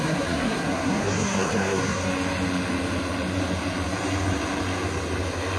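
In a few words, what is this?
multicopter propellers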